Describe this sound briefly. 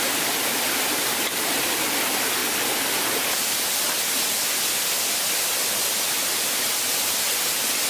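Water from a small waterfall rushing steadily over rocks, with slight shifts in its tone a couple of times.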